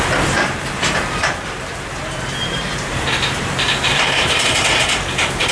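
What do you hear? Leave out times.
Loaded container flatcars of a freight train rolling past at speed.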